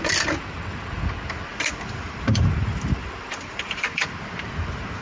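Scattered handling clicks and knocks as battery cable lugs are tightened onto the terminal studs of a 1000 W inverter, with a duller thump about two and a half seconds in and a quick pair of clicks near the end.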